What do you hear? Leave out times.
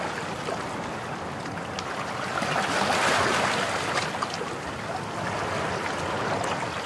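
Sea surf washing on a sandy beach, swelling and fading in several slow surges.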